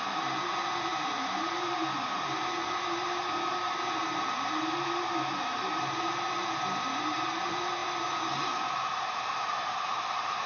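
Algolaser DIY kit diode laser engraver at work: its stepper motors whine in repeated rising and falling sweeps as the laser head moves back and forth, over the steady hum of a cooling fan. About three-quarters of the way in the stepper whine stops, leaving the fan running: the engraving job has finished.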